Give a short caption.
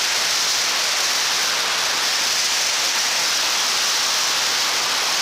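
Wind rushing over the microphone of a camera on a moving motorcycle: a loud, steady hiss with no engine note standing out.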